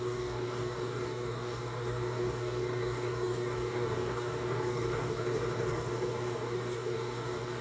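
Small bench machine's electric motor and spindle running steadily with a constant hum, an end mill taking a light cut on a small pin held in a vise.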